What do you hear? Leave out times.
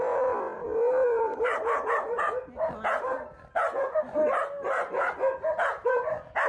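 Dogs barking in quick runs, mixed with longer wavering cries.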